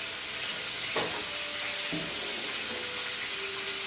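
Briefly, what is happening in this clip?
Raw mutton pieces sizzling as they fry in a nonstick kadai over a gas flame.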